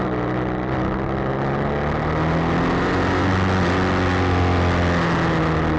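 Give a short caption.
BMW F800R motorcycle's 798 cc parallel-twin engine pulling away from a stop and accelerating through the gears.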